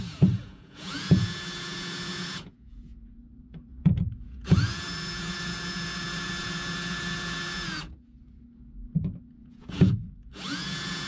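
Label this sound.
cordless drill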